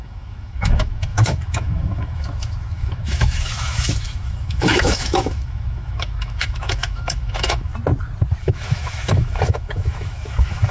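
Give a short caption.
Knocks, clicks and rustling of things being handled, over a steady low rumble.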